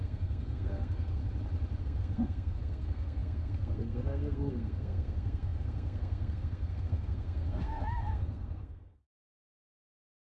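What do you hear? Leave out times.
Steady low rumble of a Honda NC750X motorcycle riding slowly, engine and wind noise on an on-bike camera microphone.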